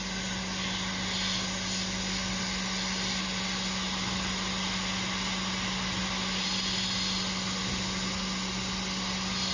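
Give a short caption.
Hot air rework gun blowing steadily, a hiss over a low steady hum, as it heats a shorted MOSFET to desolder it from a circuit board.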